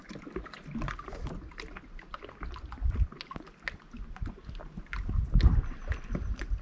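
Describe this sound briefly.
Canoe being paddled: scattered small splashes, drips and knocks of paddle against hull, with irregular low rumbles underneath.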